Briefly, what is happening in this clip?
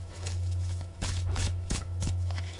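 Tarot cards being handled.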